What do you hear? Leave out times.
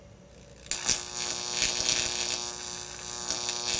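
High-voltage arc from a 12,000-volt neon sign transformer.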